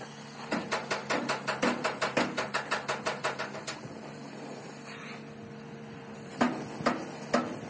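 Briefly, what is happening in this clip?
Hammer blows on steel in a metalworking shop. First comes a quick run of light strikes.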